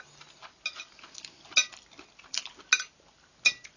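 Stainless-steel chopsticks clinking on a ceramic plate while picking up small scraps of food: a series of sharp, short clinks, about seven, at an irregular pace.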